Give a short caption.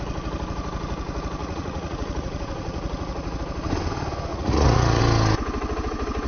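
Motorcycle engine running at low speed on a rough trail.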